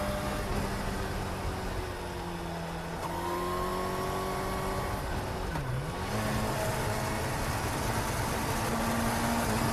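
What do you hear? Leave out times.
Suzuki GSR 750's inline-four engine heard from the rider's seat while riding through bends.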